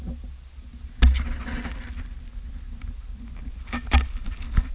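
Sea kayak being paddled: a paddle stroke splashes about a second in, then several sharp knocks and drips follow near the end, over a steady low rumble on the camera's microphone.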